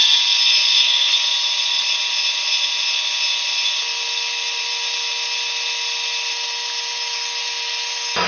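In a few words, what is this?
metalworking machines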